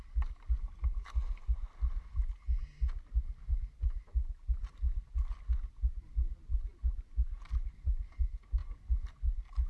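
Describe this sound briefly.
Small outrigger boat's engine running slowly.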